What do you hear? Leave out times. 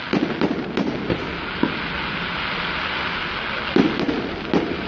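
Fireworks display.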